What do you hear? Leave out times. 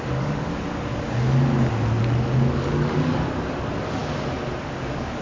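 Motor vehicle traffic.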